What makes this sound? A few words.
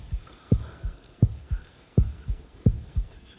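thumping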